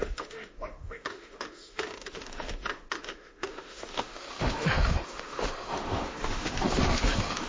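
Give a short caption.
Mountain bike riding down a dirt trail: tyres on loose dirt and roots, with the frame and chain knocking and rattling over bumps.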